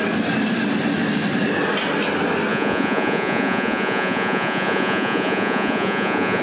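Commercial wok burner's high gas flame making a loud, steady rush as noodles are stir-fried in the wok, with a single sharp knock about one and a half seconds in.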